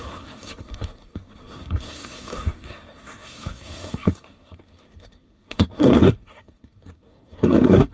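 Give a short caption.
Cardboard shipping box being handled and opened: irregular scraping and tearing of packing tape and cardboard, with a few louder rips scattered through.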